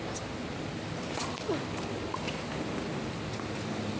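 Tennis ball struck with a racket on an outdoor hard court: two sharp pops close together about one and a half seconds in, the first the loudest, then a lighter pop and a fainter one later, over steady background noise.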